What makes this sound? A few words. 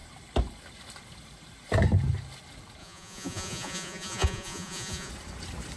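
knocks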